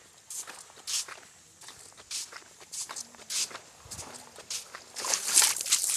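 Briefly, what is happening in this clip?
Footsteps on beach sand, a short crunch with each step, while walking along the water's edge.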